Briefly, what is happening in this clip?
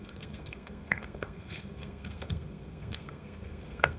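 Miniature dachshund gnawing a dental bone chew toy held in its front paws.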